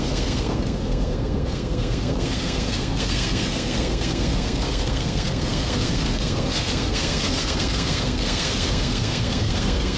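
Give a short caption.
Tropical-storm rain and wind beating on a moving car, heard from inside the car, with many small rain hits over a low road rumble.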